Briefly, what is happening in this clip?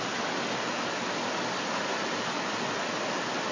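Small creek waterfall pouring over layered rock ledges.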